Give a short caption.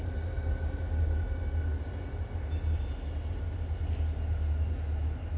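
EMD diesel locomotives in a multi-unit lash-up run past with a heavy, steady low engine rumble. A thin, steady high whine sits above the rumble, and a few brief clicks and clanks come through.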